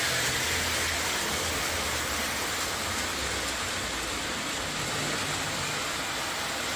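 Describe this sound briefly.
O gauge three-rail model train running on 027 track.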